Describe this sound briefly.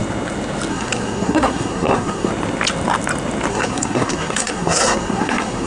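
Close-miked chewing of chicken curry and rice, many short, irregular wet clicks and occasional crunches of mouth and food.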